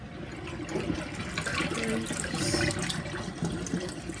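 Meltwater trickling and splashing from a plastic tub of thawing ice into a stainless steel sink, with small irregular clicks and knocks.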